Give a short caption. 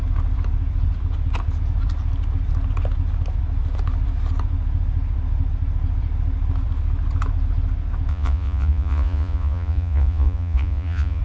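Steady low rumble with a hum, and scattered small clicks and knocks of hands handling plastic and brass pressure-washer hose fittings.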